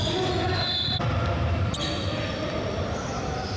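Basketball shoes squeaking on a gym floor, several short high squeaks, with a sharp knock about one and a half seconds in.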